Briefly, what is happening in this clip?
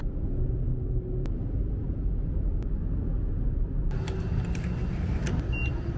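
Car driving, with a steady low road-and-engine rumble.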